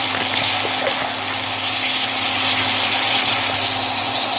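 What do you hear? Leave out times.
Leafy greens sizzling steadily as they fry in a wok, over a steady low hum.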